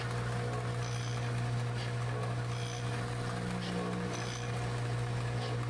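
Pan agglomerator mixer running: a steady, loud electric-drive hum under the turning pan and tumbling granules, with a brief higher hiss recurring about once a second.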